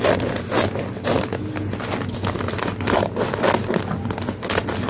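Brown paper mailer bag crinkling as it is handled and cut open with scissors, with a few sharper snips or crackles in the second half.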